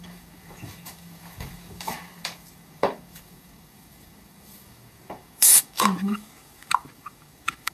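Glass bottle's crown cap coming off: a short loud rush of escaping gas about five and a half seconds in, followed at once by a sharp click, then a few lighter clicks.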